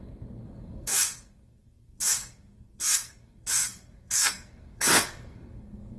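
McCulloch MC1375 steam cleaner's hand-tool nozzle letting out six short, separate bursts of hissing steam, the last a little longer, with quiet between them.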